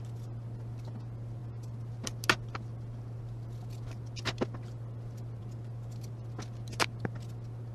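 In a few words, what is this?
metal parts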